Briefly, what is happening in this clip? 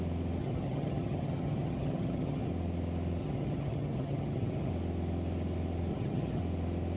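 Single-engine light aircraft's engine and propeller heard inside the cockpit in flight: a loud, steady, deep drone that does not change.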